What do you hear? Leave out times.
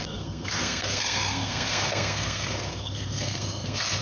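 Dry bread crumbs pouring from a cardboard box onto a ceramic plate.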